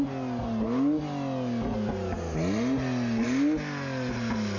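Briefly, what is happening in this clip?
A drifting car.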